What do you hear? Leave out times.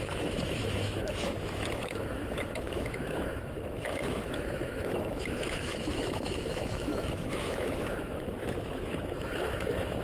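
River water lapping and gurgling close by, a steady rushing wash with scattered small splashes and clicks throughout.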